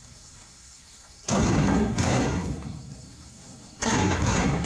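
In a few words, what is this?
lorry bed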